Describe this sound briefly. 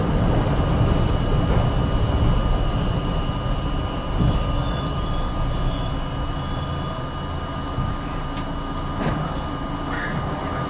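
New York City Subway J train heard from inside the front car: wheels rumbling and clattering on elevated track, growing steadily quieter as the train brakes into the station.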